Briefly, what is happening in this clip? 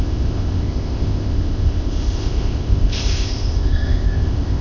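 Norfolk Southern freight train crossing the steel Portage Viaduct overhead: a steady deep rumble from the bridge.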